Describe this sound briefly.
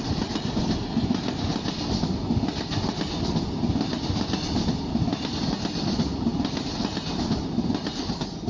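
A freight train of container flatcars passing close by, its wheels clacking over the rail joints in a steady rhythm.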